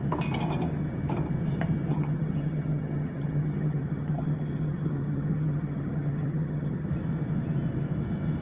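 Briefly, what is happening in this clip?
Steady low background rumble.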